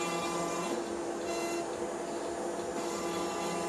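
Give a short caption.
CNC router spindle running steadily as its cutter surfaces a spoiler board, a steady whine over a hiss of cutting.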